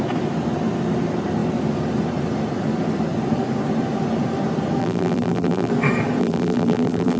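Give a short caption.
Running noise inside a moving vehicle's cabin: a steady engine and tyre hum.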